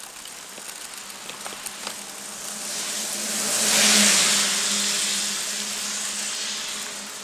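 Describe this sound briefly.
Bicycle tyres hissing on a wet road under rain and wind noise.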